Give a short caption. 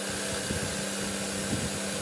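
Metal lathe running.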